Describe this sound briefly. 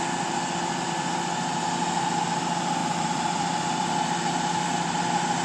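Diesel engine of a SANY 55X-6 concrete boom pump truck running steadily with a constant whine, driving the hydraulics while the outriggers are set out.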